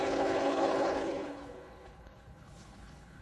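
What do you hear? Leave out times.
Diesel freight locomotive air horns sounding a chord of several notes in long blasts, broken by a few short gaps.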